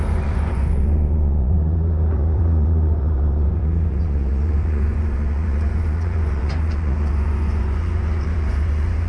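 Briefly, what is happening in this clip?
JCB tracked excavator's diesel engine running steadily under load while the machine digs mud out of a canal bank with its bucket.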